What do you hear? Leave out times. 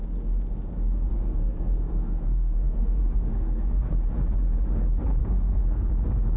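Falcon 9 first stage's nine Merlin 1D engines during ascent.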